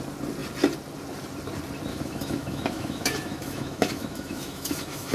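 Metal spatula scraping and knocking against a wide metal wok while stirring spice paste frying in oil, with a low sizzle underneath; the knocks come irregularly, about five in the stretch.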